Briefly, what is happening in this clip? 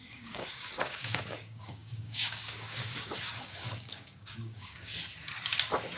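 Paper pages of a colouring book being turned and handled, with faint irregular rustles and swishes.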